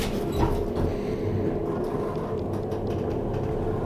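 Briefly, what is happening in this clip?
Kone traction elevator heard from inside the car.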